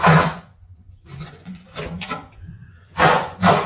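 Metal sheet pans being taken down from a shelf, scraping and clattering against each other in several short bursts, the loudest a little after three seconds in.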